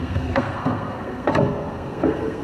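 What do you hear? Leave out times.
Antlers knocking against a hard table top as they are handled and set down.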